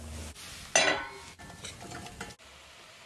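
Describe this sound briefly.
Camp cooking sounds from a steel saucepan and utensils over a campfire grill, clinking and stirring in short abruptly cut snippets.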